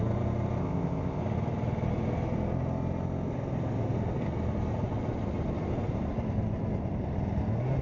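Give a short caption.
Arctic Cat Jag 440 Deluxe snowmobile's two-stroke engine running steadily.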